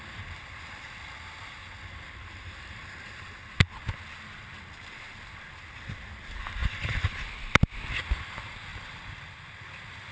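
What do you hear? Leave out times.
Hobie catamaran's hulls rushing through choppy water, with wind on the microphone and spray hitting the camera.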